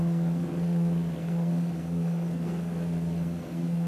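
Twin piston engines of a Cessna 310 in flight, a steady drone that swells and fades in a slow pulse about once a second. A single sharp click near the end.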